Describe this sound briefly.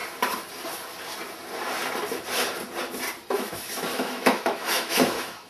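Cardboard shipping box being opened and unpacked: flaps, inserts and packaging rustling and bumping, with irregular knocks against a wooden table.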